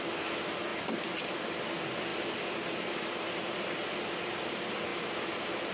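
Handheld gas torch burning with a steady hiss. A few light knocks come about half a second in.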